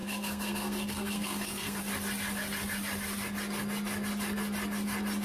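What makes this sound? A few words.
wire brush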